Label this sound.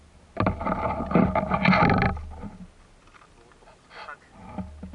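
water splashing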